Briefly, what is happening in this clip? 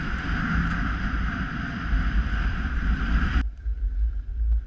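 Wind rushing over an action camera's microphone during a downhill ride on snow, with a steady low rumble and the hiss of the board or skis on the snow.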